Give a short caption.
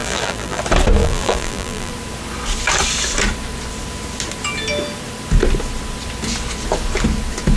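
Shrink-wrapped trading card boxes being handled and set on a table: faint scattered taps and knocks.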